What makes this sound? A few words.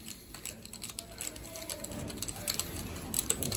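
hand tool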